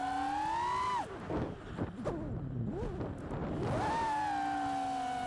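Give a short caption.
5-inch FPV quadcopter's brushless motors whining, the pitch rising and falling with the throttle.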